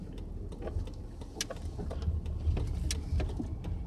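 Car cabin noise while driving: a steady low rumble from the engine and road, with a few faint clicks.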